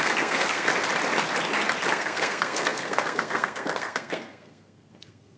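Audience applauding, many hands clapping at once; the applause fades out about four and a half seconds in.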